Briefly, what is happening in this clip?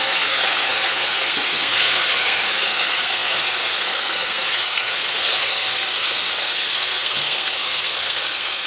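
Rohu fish steaks sizzling in hot mustard oil in a kadai.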